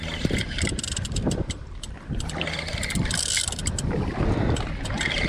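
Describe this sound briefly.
A fishing boat's engine humming steadily at sea, under irregular clicks and knocks of handling on deck and patches of hiss from wind or water.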